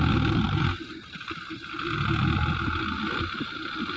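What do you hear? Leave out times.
Belarus 510 tractor's diesel engine working under load as its front shovel pushes and scoops sand. The sound swells and eases a couple of times.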